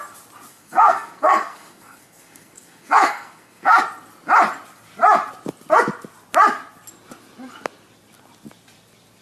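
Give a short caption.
German shepherd barking during play, more than twenty short, sharp barks in runs of two to four.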